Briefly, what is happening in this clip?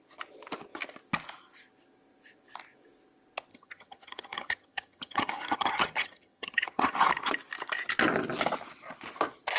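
Plastic wrap and cardboard packaging of a sealed trading-card box being crinkled and torn open by hand, in irregular bursts of ripping and rustling.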